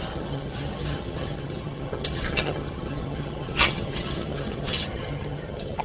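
Metal tongs, fork and knife clinking and scraping against a steel tray while döner meat is handled, giving a handful of sharp, irregular clicks over a steady low background noise.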